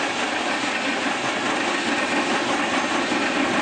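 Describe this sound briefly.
Freight train of covered hopper cars rolling past, a steady rumble and rush of steel wheels on the rails.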